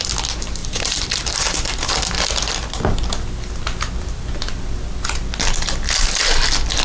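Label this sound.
foil wrapper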